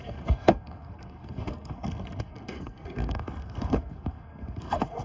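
Handling noise: irregular knocks, scrapes and rustles as a cardboard paint-by-number kit box is handled close up, with one sharp knock under a second in.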